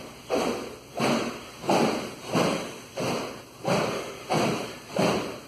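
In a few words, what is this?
sword swing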